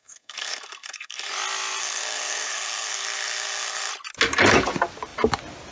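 Husqvarna Viking embroidery machine started with a button click, then running unthreaded with a faint steady whir for about three seconds as it needle-punches a cutting-guide line of holes. Near the end come sharp clicks and knocks from the hoop being handled.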